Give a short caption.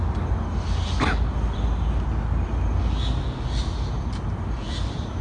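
Footsteps scuffing along a paved path at a walking pace, over a steady low outdoor rumble.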